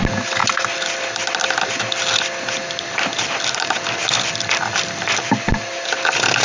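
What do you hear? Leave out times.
Screwdriver working screws out of a milling machine's speed-controller box, with irregular clicks, scrapes and small metal clinks as screws and parts are handled.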